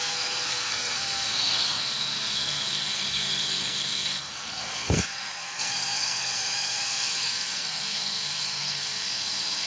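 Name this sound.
angle grinder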